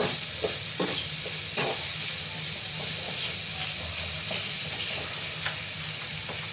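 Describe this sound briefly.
Cauliflower and broccoli florets stir-frying in oil in a metal karahi: a steady sizzle, with a spatula scraping and knocking against the pan at irregular moments as the vegetables are turned.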